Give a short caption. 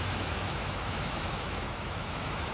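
Steady wash of surf on a shingle beach.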